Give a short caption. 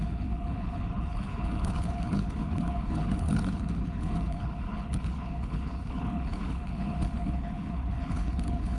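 Wind rushing over an action camera's microphone on a road bike moving at speed, with tyre noise on the asphalt and a steady thin whine over it.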